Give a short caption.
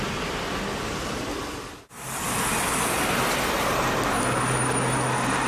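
German two-tone emergency-vehicle sirens (Martinshorn) on fire engines and an ambulance.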